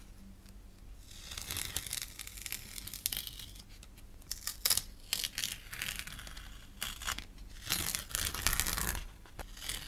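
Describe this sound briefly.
Masking tape being peeled off watercolour paper.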